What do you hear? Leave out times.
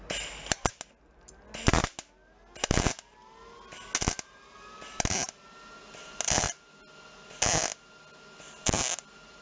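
MIG welder laying short stitch welds on a motorcycle's steel headlight bucket.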